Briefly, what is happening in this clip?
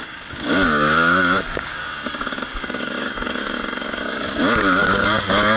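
Off-road motorcycle engine heard from on board, running at low speed with several quick throttle blips that rise and fall in pitch.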